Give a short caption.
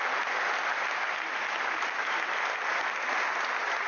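Audience applauding, a dense, steady clatter of many hands clapping that holds at the same level without letting up.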